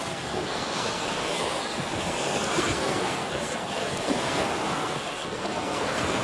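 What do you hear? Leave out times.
Choppy lake water lapping and splashing against the dock edge and rocks just below the microphone, with wind buffeting the microphone.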